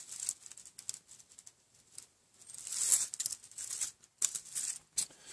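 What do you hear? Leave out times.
Dry leaves crinkling and rustling as they are crushed and worked into a tinder bundle.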